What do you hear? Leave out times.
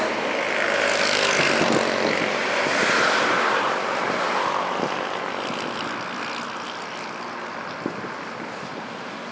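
Jet engines of an Embraer E-Jet airliner running as it moves along the runway, a steady hum mixed with road traffic passing close by. Several vehicles swell and fade.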